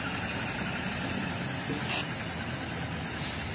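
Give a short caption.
Diesel engine of a loaded sugarcane truck running at low speed as it creeps onto the unloading platform, over a steady din of sugar-mill machinery.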